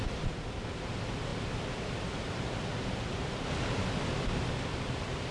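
Steady rush of water from a small waterfall cascading into a rock pool.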